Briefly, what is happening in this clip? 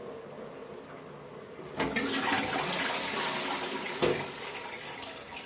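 Water splashing and running in a toilet bowl.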